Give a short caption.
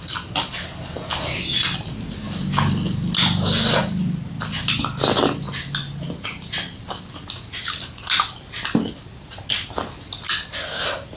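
Close-miked eating sounds of a person chewing rice and mustard fish curry taken by hand.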